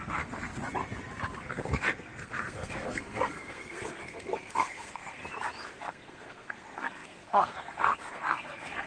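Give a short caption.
Dogs panting hard during rough play, a boxer and a pitbull, in spells of quick, rapid breaths.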